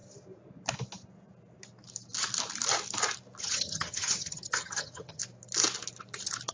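Foil hockey-card pack wrapper torn open and crumpled by hand: a run of crinkling and tearing that starts about two seconds in, after a single click.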